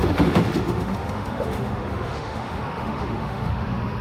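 Foosball rods being slid and spun through freshly greased insert bearings, with light clatter in the first second, over a steady low rumble.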